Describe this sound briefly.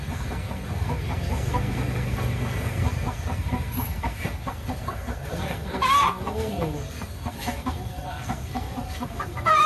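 Chickens clucking.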